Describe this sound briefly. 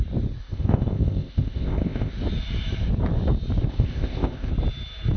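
Twin jet engines of an Airbus A330-300 running close by, a loud deep rumble that rises and falls unevenly, with a faint high whine over it.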